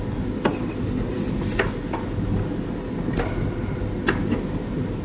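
A whittling knife cutting small stop cuts into a koa-wood figure: about five faint, sharp clicks spread a second or so apart as the blade bites in and chips come away.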